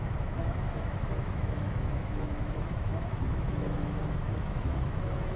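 Motorcycle engine running at low speed in stop-and-go traffic, a steady low rumble, with the surrounding traffic noise.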